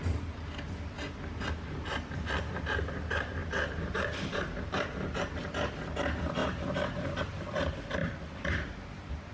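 Scissors snipping through a sheet of soft packaging foam: a steady run of short snips, about two to three a second, the loudest about eight and a half seconds in.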